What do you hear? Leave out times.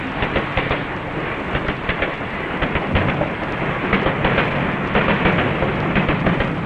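Train passing close by: a steady rumble with irregular clattering and knocking from the wheels on the rails.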